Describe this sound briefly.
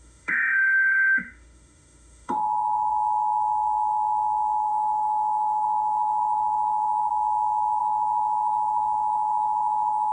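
Emergency Alert System tones announcing a National Periodic Test.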